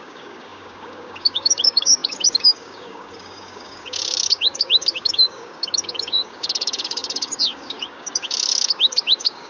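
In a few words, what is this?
goldfinch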